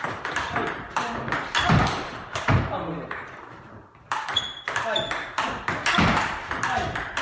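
Table tennis rally: the plastic ball clicking sharply off the rubber of the paddles and bouncing on the table in quick succession, hit hard in forehand drive and counter-drive exchanges. The rally stops about three seconds in, and the clicks resume about a second later when play restarts.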